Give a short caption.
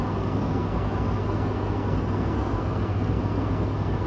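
Mazda Miata convertible driving at road speed with the top down: steady wind rush and road noise over a constant low engine drone.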